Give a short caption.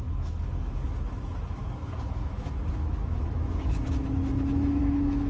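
Car cabin noise while driving: a steady low rumble of engine and road.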